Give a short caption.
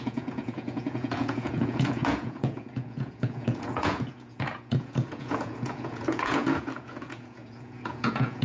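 Clear plastic blister packaging crinkling and clicking as it is handled and cut open, with plastic figure parts clicking together. A low steady hum runs underneath.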